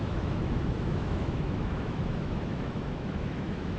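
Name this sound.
wind and surf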